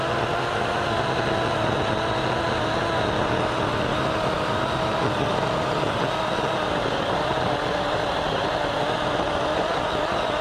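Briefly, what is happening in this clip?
Small 6-inch mini chainsaw running flat out and cutting through a leaning tree trunk, its pitch wavering a little under load.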